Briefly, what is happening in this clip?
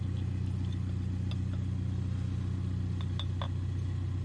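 Steady drone of a brush chipper's engine running, with a few light metallic clicks from a screwdriver and a chrome cover being handled.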